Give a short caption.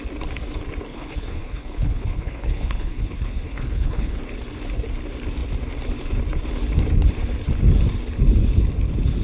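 Cross-country mountain bike riding uphill over loose gravel and stones, heard from a handlebar-mounted camera: a continuous crunch and rattle of tyres and frame.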